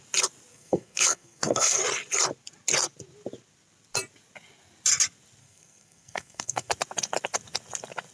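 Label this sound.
spatula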